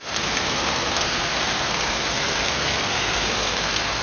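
Steady, even hiss of falling rain.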